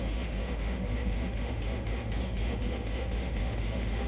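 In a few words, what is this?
car engine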